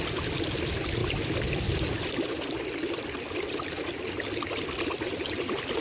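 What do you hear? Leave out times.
Steady water sounds from a kayak being paddled: trickling and splashing from the paddle and along the hull.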